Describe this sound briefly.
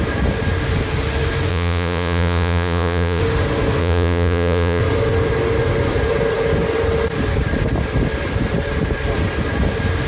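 Steady engine drone of a boat under way: a constant low rumble with a steady hum over it, unchanging throughout.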